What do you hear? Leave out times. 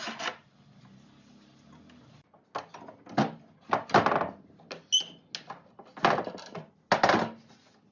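Metal pipe clamps being fitted and tightened across pine boards: a scattered series of knocks, clicks and clacks of metal on wood.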